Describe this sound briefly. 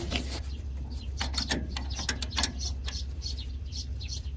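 Ford 2N front-mount distributor being fitted back onto the engine by hand.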